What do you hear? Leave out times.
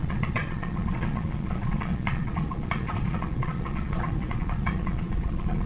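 Bicycle-wheel magnet generator spinning down with its microwave-oven-transformer coils shorted out.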